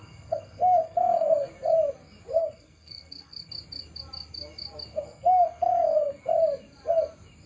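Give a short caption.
Spotted dove cooing.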